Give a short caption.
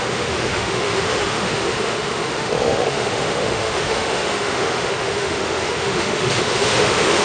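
Heavy surf and breaking waves on a rough sea stirred up by a typhoon's outer winds, with strong wind buffeting the microphone.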